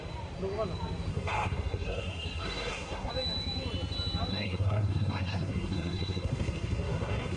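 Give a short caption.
Street traffic.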